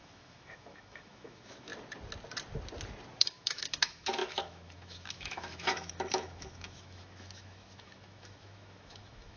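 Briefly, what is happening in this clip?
Bursts of quick metallic clicking and clinking from hands and tools on the mounting bolts of a new water pump, in three spells, as the bolts are started before tightening.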